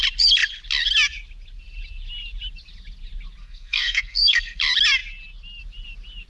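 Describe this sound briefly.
Wild bird calling.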